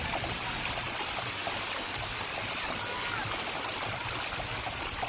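Steady rush and slosh of shallow seawater, thick with a shoal of tamban sardines flicking and splashing at the surface, giving a dense patter of small splashes.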